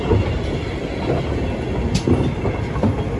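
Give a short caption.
GWR Castle-class steam locomotive No. 7029 Clun Castle moving slowly on the track: a steady low rumble with a few separate clanks from the wheels and motion.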